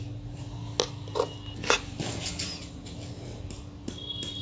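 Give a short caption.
Handling noise of a small handmade paper notebook: scattered soft taps and clicks of fingers on the pages and foam cover.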